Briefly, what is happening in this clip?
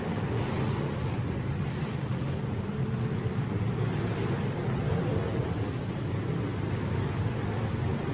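Many full-size demolition derby cars' engines running and revving hard at once, a dense, continuous engine noise.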